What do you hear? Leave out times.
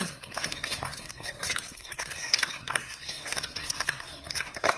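Dog biting and chewing raw meat (chicken breast and gizzards).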